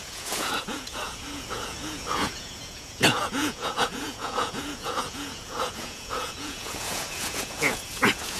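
An injured man panting hard on his back, short voiced gasps coming about twice a second, with a few faint crackles among them.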